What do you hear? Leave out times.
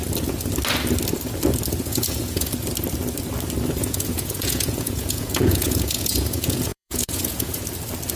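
Wood fire burning in a glass-fronted fireplace insert, crackling with irregular sharp pops and snaps over a low steady rush of flame.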